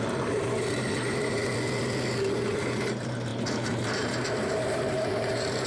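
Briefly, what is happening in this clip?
Vertical bandsaw running, its blade cutting through the rough metal of a freshly cast spanner wrench to trim off the excess. A steady motor hum sits under the hiss and rasp of the blade in the metal.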